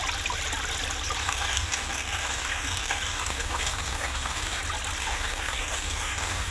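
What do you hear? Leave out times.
Water trickling and splashing steadily into a small fish pond.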